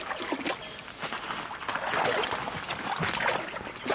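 Shallow muddy stream water sloshing and splashing as a wooden pole is jabbed in among submerged tree roots and branches, with scattered short knocks. The splashing is loudest about two seconds in.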